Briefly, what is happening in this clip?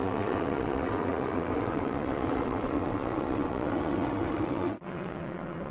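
Low-flying military helicopters overhead: a loud, steady rotor and engine drone with several held tones.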